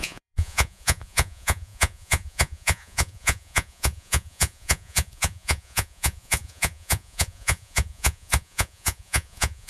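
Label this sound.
hammer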